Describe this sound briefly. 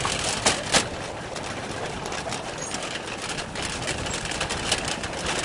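Wire shopping cart being pushed across a hard store floor, its wheels rolling and the basket rattling.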